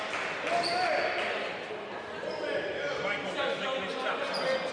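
Overlapping voices of players and spectators echoing in a school gymnasium, with three short high sneaker squeaks on the hardwood floor.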